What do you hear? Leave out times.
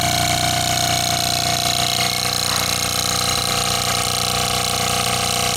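Homemade Adams-type linear motor driving the glass piston of a DIY Stirling heat pump, running with a steady mechanical hum made of several held tones.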